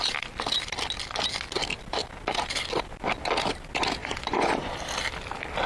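Irregular crunching and scraping of riverbed gravel and stones being dug through, with a louder crunch about four and a half seconds in.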